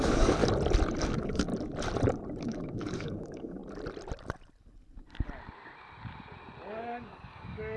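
Underwater rushing and bubbling of lake water around a camera that has just plunged in from a high jump, loud at first and fading over about five seconds. After a cut about five and a half seconds in, quieter open air with a person's voice calling out briefly near the end.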